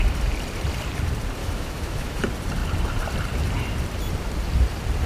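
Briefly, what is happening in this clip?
Paddle strokes in the water and water lapping against a stand-up paddle board.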